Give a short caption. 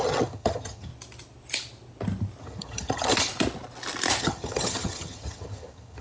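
Cardboard NBA Hoops blaster box being torn open by hand: irregular scraping and tearing of card stock, with a few sharp snaps.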